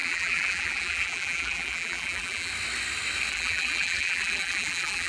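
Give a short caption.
Battery-powered TrackMaster toy trains running on plastic track, their small gear motors giving a steady whirring hiss that wavers as they go round.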